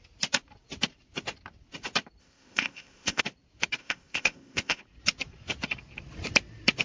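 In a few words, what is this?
tapping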